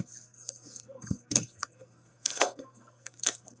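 Box cutter slicing the plastic shrink-wrap on a sealed card box, then the wrap being torn and pulled off in several short crackling rips, the loudest about two and a half seconds in.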